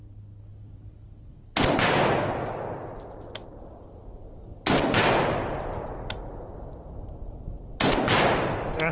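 Three rifle shots about three seconds apart from a semi-automatic JP Rifles LRP-07 in .260 Remington fitted with a large muzzle brake, each a sharp crack trailing off over about two seconds.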